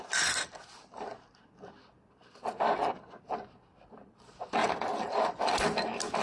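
Hands handling and flexing plastic, giving irregular rustling and rubbing that grows busier in the last couple of seconds, with two sharp clicks near the end.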